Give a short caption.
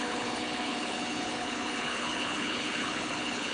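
Ecovacs DEEBOT N8+ robot vacuum running as it cleans a hard floor with its mopping plate fitted.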